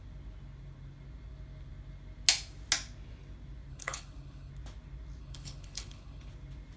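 Click-type torque wrench and socket on LS cylinder-head stud nuts, tightened in the 50 ft-lb stage of a three-step torque sequence: two sharp metallic clicks about half a second apart, a third a second later, then a few fainter ticks, over a steady low hum.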